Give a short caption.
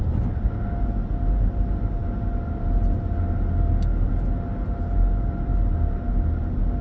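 Car travelling at highway speed, heard from inside: steady tyre and road rumble with engine hum.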